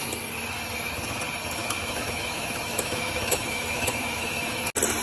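Electric mixer running steadily at medium speed, whipping egg whites with sugar. The sound cuts out for an instant near the end.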